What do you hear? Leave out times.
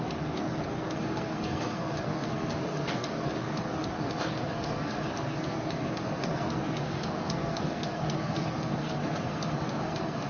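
Turbo convection oven running while it cooks pork chops: a steady fan whir with a constant hum, and light, irregular ticks over it.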